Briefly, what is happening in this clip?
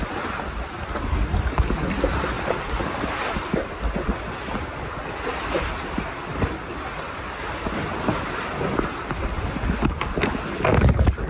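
Rubbing and rumbling handling noise on a phone's covered microphone as it is carried, with small thumps throughout.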